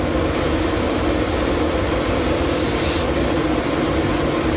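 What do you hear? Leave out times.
Class 91 electric locomotive moving slowly past at close range with its Mk4 coaches: a steady electric hum with several held tones over the rumble of wheels on rail.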